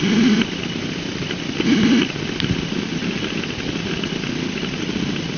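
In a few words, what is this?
tennis ball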